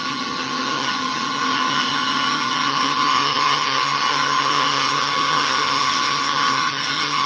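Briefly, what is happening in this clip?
Benchtop mini wood lathe running with a steady motor hum while a hand-held turning tool cuts a spinning glow-in-the-dark resin pen blank.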